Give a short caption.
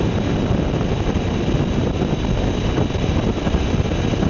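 UH-60 Black Hawk helicopter heard from aboard in flight: the steady, dense rumble of its rotor and twin turbine engines, with faint steady high-pitched whines over it.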